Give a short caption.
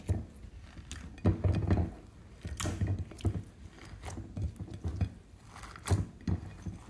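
Hands squeezing, stretching and poking slime, with air pockets popping and crackling in sharp, irregular clicks.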